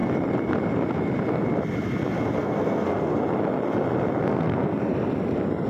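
Motorcycle riding along a road: the engine running steadily under heavy wind noise on the microphone, loud and unbroken.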